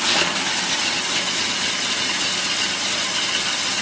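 Truck engine just started, surging briefly in the first half second and then settling into a steady idle. The alternator is charging the battery at about 14.4 volts.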